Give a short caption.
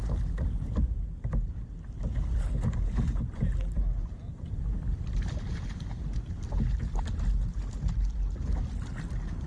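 Choppy sea water slapping and splashing irregularly against a plastic fishing kayak's hull, with wind rumbling on the microphone underneath.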